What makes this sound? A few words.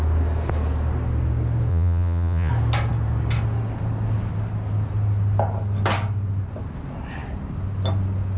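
truck engine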